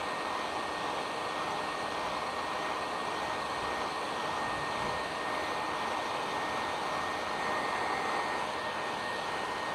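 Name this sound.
hair dryer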